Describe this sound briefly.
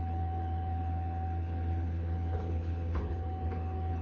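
Skid-steer loader's diesel engine running steadily under working revs as the machine drives and shifts a metal creep feeder with its fork frame, a steady whine above the engine note. A few knocks of metal on metal.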